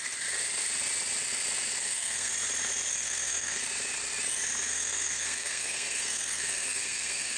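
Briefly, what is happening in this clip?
Toy helicopter's small electric motor and gears spinning its rotors: a steady mechanical whir with a high whine.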